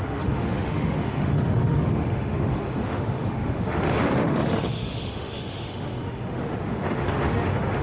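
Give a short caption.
Motorcycle engine running on the move inside a road tunnel, with wind noise buffeting the microphone.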